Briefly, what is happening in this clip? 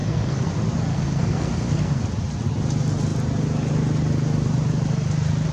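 A motor engine running steadily.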